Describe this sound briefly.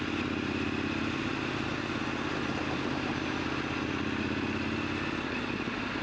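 Triumph Scrambler 1200 XC's parallel-twin engine running as the motorcycle rides through city traffic, with wind and road noise. The engine note holds steady.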